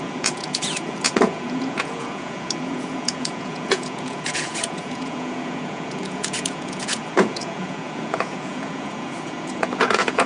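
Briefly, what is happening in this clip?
Scattered metallic clicks and clinks of hand tools and plug parts being handled while a power cord is rewired with an L6-30P plug.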